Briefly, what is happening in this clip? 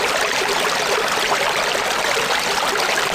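Steady rushing of running water like a stream, even and unchanging, with no deep rumble beneath it. It is the bed of sound that carries a subliminal track's hidden messages.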